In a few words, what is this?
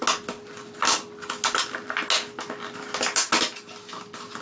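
clicks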